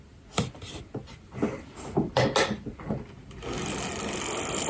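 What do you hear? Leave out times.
A few small clicks as an N gauge Fleischmann BR 01 model locomotive is set on the track.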